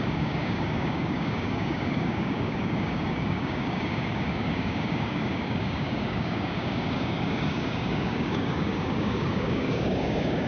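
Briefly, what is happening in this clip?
Steady rumbling noise of wind on the microphone over open sea water, with no distinct tones or rhythm.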